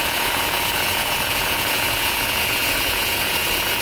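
Small electric motors of an Air Hogs Twin Thunder tandem-rotor toy RC helicopter running with a steady high whine, a little stronger near the end, as it tries to lift off on a battery that is getting low.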